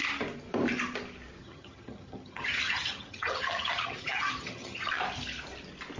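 Water splashing and sloshing in a plastic baby bathtub as a hand scoops and swishes bathwater over a baby, in uneven splashes.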